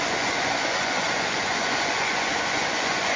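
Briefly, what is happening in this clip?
Large horizontal band sawmill running, its band blade sawing lengthwise through a big log: a steady noise of the blade in the wood over the hum of the machine.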